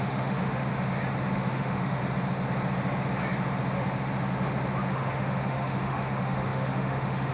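A fire engine's motor running steadily at a fire, a constant low drone with a rushing hiss over it.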